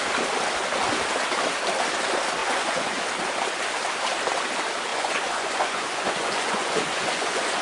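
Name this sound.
rushing water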